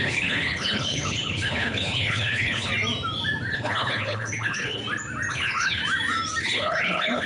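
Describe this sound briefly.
Many caged songbirds singing at once: a dense, unbroken chorus of overlapping whistles, chirps and chatter.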